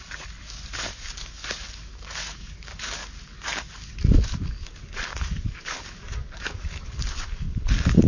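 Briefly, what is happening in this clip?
Footsteps crunching through dry, cut crop stubble and straw in a harvested field, at a steady walking pace. A few low thuds come through as well.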